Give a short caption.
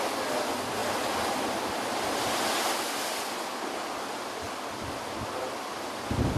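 Heavy surf from a tropical storm, waves breaking and washing over the shore in a steady roar of water and wind.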